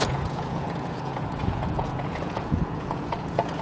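Breeze blowing along a city street, with scattered light ticks and rustles of litter shuffling in the wind over a steady low hum.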